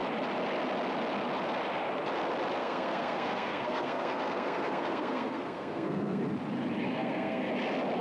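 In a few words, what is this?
jet aircraft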